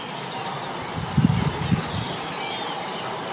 June night
Night bird trills.
birds, night